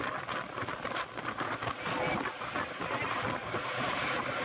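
Motorboat under way through choppy water: engine noise mixed with rushing, splashing water along the hull, with irregular knocks of the hull meeting the waves.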